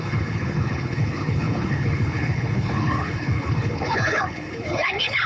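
Children playing on an inflatable bouncy castle: a child's high-pitched voice calls out briefly about three and a half seconds in and again, louder, near the end, over a steady low rumble.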